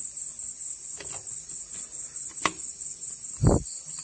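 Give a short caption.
Steady high chirring of crickets.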